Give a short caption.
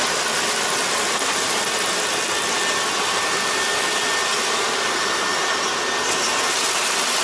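Kubota ER470 four-row combine harvester running while cutting rice, its engine and threshing machinery making a steady mechanical din. The din fades as the machine moves away.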